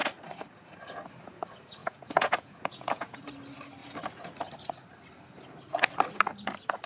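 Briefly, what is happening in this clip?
Scattered metal clicks and scrapes as an angled Torx wrench works the screw holding a motorcycle's plastic coolant overflow reservoir, with several bursts of liquid splashing and dripping as the old coolant is drained.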